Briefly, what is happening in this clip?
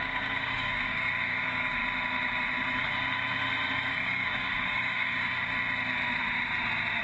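Motorcycle engine running with heavy wind rush over the bike-mounted camera.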